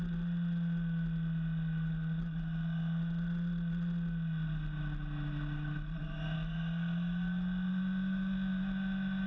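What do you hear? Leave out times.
Honda CBF 600's inline-four engine running under a motorcycle rider on a mountain descent.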